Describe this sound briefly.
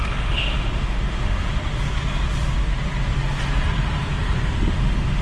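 Steady low rumble of a car's engine and road noise heard from inside the cabin while driving slowly in street traffic.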